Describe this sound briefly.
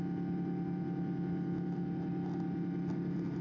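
Airliner engines running at climb power after takeoff, heard inside the passenger cabin: a loud, steady drone with several steady hums under it and a fainter higher whine that drops out and returns a few times.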